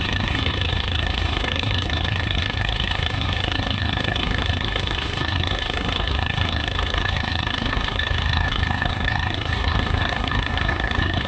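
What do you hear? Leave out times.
Swaraj 735 tractor's three-cylinder diesel engine running under load as it strains to pull a sand-loaded trolley out of soft sand.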